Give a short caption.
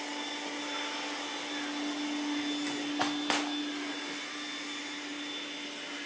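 iRobot Roomba S9+ robot vacuum running with a steady hum while a long shoelace is caught in it and it tries to shake it loose.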